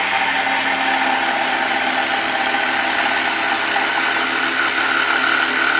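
Jigsaw running steadily and loudly as it cross-cuts a 2x4, across the grain.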